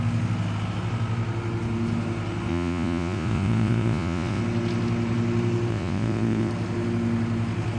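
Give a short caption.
A motor engine running steadily at a constant low pitch, a continuous drone with a slight pulse and no revving.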